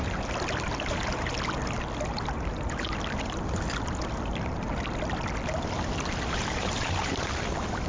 Recording of a river flowing past a melting frozen ice ridge. Small pieces of ice are floating by and sometimes bumping into the melted edge. Cityscape and birds are also heard in the distance. Recorded with ZOOM H5.
Kauno miesto savivaldybė, Kauno apskritis, Lietuva, 23 February 2021